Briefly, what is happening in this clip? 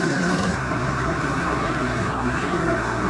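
A 250 cc two-stroke dirt bike engine under way, its pitch climbing and dropping again and again as the throttle is opened and closed and the gears change.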